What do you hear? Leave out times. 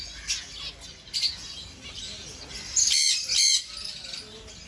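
A flock of white zebra finches in an aviary calling: scattered short, high chirps.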